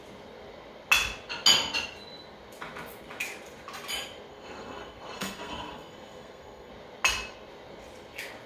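Cups and dishes clinking and knocking on a table: about eight sharp clinks spread out, several with a short ringing tone. The loudest come just after a second in, just before two seconds and past seven seconds.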